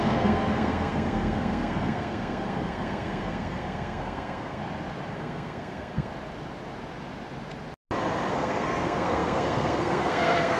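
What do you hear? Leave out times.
Diesel multiple-unit trains running at a station, in three abruptly cut sections. First a train moves off with a steady low engine drone and rumble that slowly fades. After the first cut another train's sound fades away.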